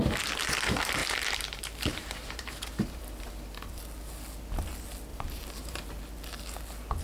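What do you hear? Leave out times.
Disposable plastic piping bag crinkling and rustling as it is handled, filled and pressed flat with a scraper, in several bursts with quieter stretches between.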